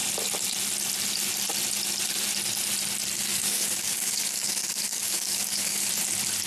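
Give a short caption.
Lamb kofta patties frying in shallow oil in a steel frying pan over a gas flame: a steady sizzle, with a few faint pops.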